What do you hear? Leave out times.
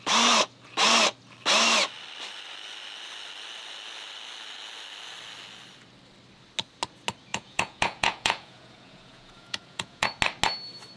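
Cordless drill driving a long screw into a wooden post base in six short trigger bursts, the motor spinning up and down each time.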